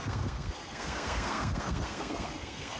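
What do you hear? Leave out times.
Wind blowing across the microphone.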